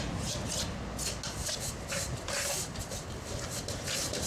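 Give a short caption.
Flour and water being worked by hand into dough in a small metal pot.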